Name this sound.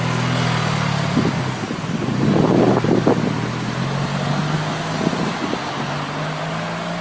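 vehicle engine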